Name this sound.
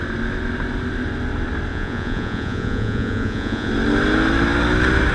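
motorcycle engine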